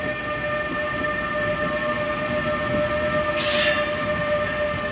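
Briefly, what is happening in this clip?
NJ Transit ALP-46 electric locomotive passing close by, a steady whine of several tones over wheel and rail rumble.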